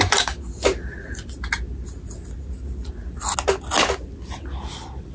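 A small cardboard product box being handled and opened on a table: scattered light taps, scrapes and rustles of cardboard and plastic packaging, with a sharper knock about four seconds in.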